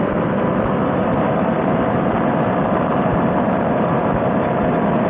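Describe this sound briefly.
Steady drone of a paramotor trike's engine and propeller in cruising flight, heard muffled and narrow through a Bluetooth helmet-headset microphone.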